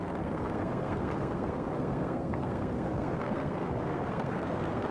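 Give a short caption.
Steady, unbroken running of a John Deere 5104 tractor churning a flooded paddy field with its rotary tiller, mixed with wind buffeting the microphone.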